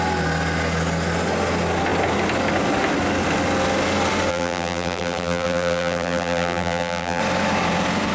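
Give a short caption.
Caterpillar 262 skid-steer loader's diesel engine running steadily under load while the machine drives and works its bucket.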